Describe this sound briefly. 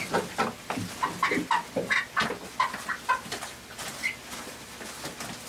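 Several young chickens clucking and giving short, soft calls, with scattered light taps as they peck feed from a plywood gravity feeder.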